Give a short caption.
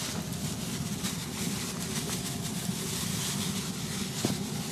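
Split firewood burning in an open steel fire stand, with scattered crackles and pops over a steady low rushing sound.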